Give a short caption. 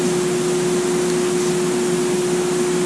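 A steady hum held at one pitch over a low hiss.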